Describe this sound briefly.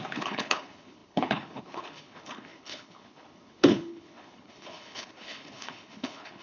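Paper-crafting supplies handled and rummaged through on a desk: rustling and clattering in several short bursts.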